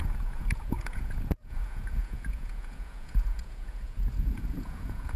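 Muffled underwater water noise picked up by a submerged camera: a steady low rumble with scattered small clicks, and a sharp click just before one and a half seconds in followed by a brief cutout.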